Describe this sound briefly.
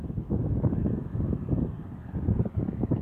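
Wind buffeting a phone microphone in uneven gusts.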